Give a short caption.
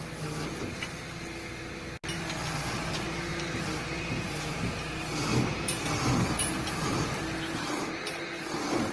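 Tilt-and-load flatbed tow truck running while the container is loaded onto its bed, its engine and hydraulics giving a steady hum that shifts a little in pitch.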